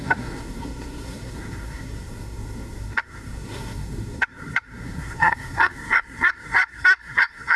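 Turkey pot call (friction call) played with a wooden striker, imitating a hen: a few short single notes, then a run of about nine yelps at about three a second, each note breaking from high to low. The calling is meant to strike a gobbler into answering.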